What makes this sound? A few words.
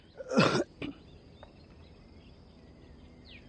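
bird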